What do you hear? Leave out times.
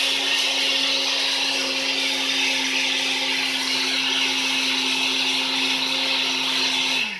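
Countertop blender with a glass jar running, blending bananas, coconut oil, coconut sugar and water into a smoothie.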